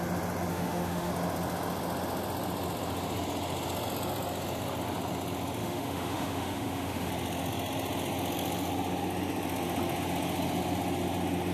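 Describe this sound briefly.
Heavy diesel engines running steadily: a Scania V8 truck idling close by while a Komatsu excavator works alongside it.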